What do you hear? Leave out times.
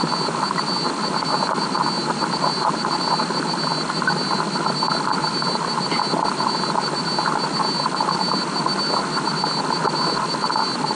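Underwater river ambience heard through a waterproof camera housing: a muffled, steady rushing hiss with many small irregular clicks and crackles.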